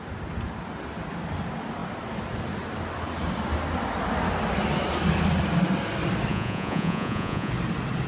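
Road traffic: a vehicle passing, its noise building to a peak about five seconds in and then fading, over a steady low hum.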